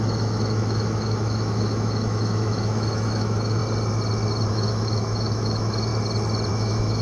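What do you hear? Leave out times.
Night insect chorus: crickets chirping in a steady, even rhythm of high chirps.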